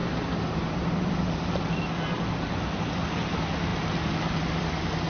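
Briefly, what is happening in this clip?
Steady road-traffic noise with a constant low engine hum, as from vehicles running or idling close by.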